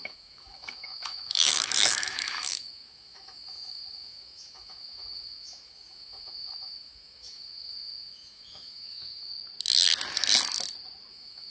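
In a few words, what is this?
insect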